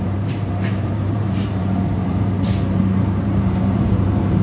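Fume hood extraction fan running with a steady low electrical hum. A few light knocks come from a plastic beaker being handled.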